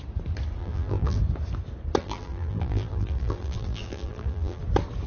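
Tennis ball being struck by rackets and bouncing on a hard court: a string of sharp pops, the loudest about two seconds in and again near the end, over a steady low rumble.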